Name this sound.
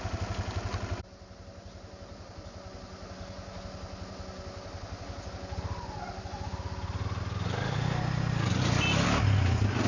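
bus engine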